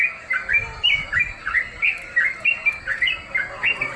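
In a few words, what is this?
bulbul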